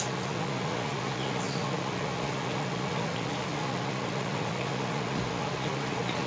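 Steady low mechanical hum with a faint hiss, unchanging throughout.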